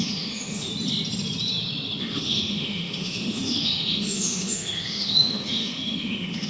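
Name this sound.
birds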